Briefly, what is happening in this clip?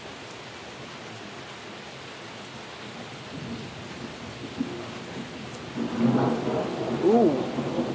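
Thunderstorm: steady heavy rain hissing on the patio and lake.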